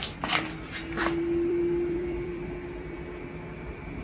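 A few faint clicks, then a faint steady low hum with a thin high whine that comes in about half a second in and slowly fades. This is an Artillery Sidewinder X1 3D printer's fans and power supply starting up as it is switched on.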